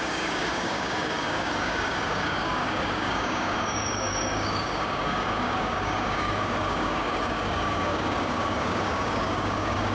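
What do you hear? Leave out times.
Class 43 HST diesel power car running into the platform, its engine hum and the train's rolling noise steady and loud, with a few brief high brake squeals as the coaches draw past.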